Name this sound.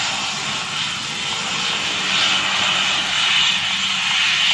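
jet engine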